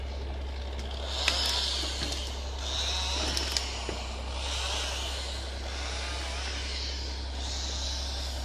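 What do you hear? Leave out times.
Mercedes Unimog engine running steadily at low speed.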